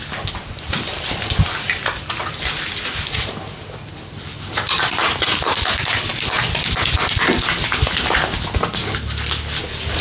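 Hands rubbing and squeezing thick soapy foam lather over a man's face and head, giving a wet crackling squish. It is faint and sparse at first, then a dense run of rapid wet crackles starts about four and a half seconds in and fades near the end.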